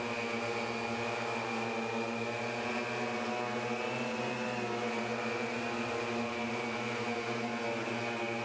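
Sky-Hero Spy 750 Y6 hexacopter hovering on 17-inch propellers, its motors and props giving a steady buzzing drone whose pitch wavers slightly as the pilot corrects. The craft is carrying more than the 6.5 kg maximum for its DJI Naza flight controller.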